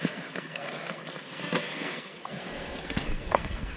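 Wind buffeting the microphone, turning into a heavy low rumble about halfway through, over a steady rush of water. A few sharp knocks come through, about three in all.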